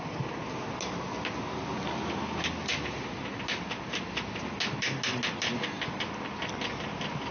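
Irregular sharp clicks over a steady outdoor background hiss, with a quick run of them about four and a half seconds in.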